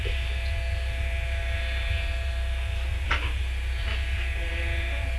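Steady low electrical hum and buzz, unchanging throughout, of the kind mains hum makes in a camera's audio.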